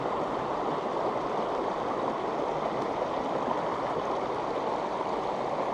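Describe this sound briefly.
Steady rushing of river water pouring and splashing over a low rocky step right below the microphone.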